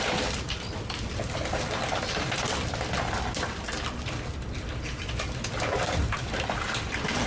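Dry twigs and packed droppings of a pigeon nest crackling and rustling as gloved hands pull it apart and lift it into a cardboard box. Pigeons are cooing alongside.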